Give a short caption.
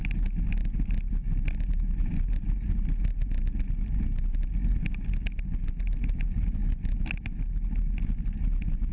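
Bicycle ride heard through a bike-mounted camera: a steady low rumble of wind on the microphone and tyres rolling over a leaf-strewn dirt path, with frequent small clicks and rattles from the bumps.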